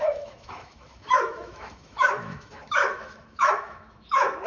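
A dog barking over and over, about seven barks spaced a little under a second apart.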